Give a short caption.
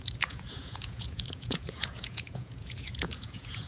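A Bichon Frise gnawing a chew stick, with a quick, irregular run of small crunches and teeth clicks throughout.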